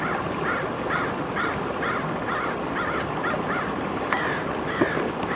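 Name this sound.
bird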